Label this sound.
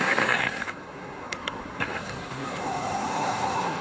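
breathing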